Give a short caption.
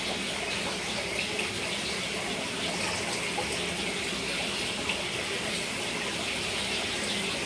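Aquarium filter water running steadily into the tank, a constant even rush and trickle of water.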